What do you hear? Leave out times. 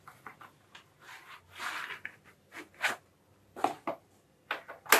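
Packaging being handled and opened by hand: scattered rustles, crinkles and taps of cardboard and plastic wrap.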